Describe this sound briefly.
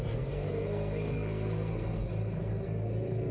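Maxi-scooter engine running at a steady cruise, with wind and road noise. The engine note holds steady.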